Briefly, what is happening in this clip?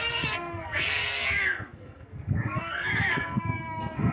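Two cats caterwauling at each other in a territorial standoff: four long yowls that rise and fall, over a lower, steadier moaning yowl.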